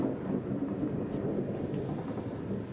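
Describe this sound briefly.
Thunder rumbling continuously.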